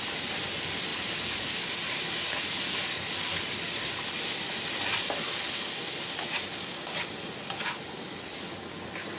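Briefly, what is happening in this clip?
Chickpeas and onions sizzling in oil as they are stir-fried in a frying pan, a wooden spatula scraping and turning them, with a few sharp clicks of the spatula against the pan.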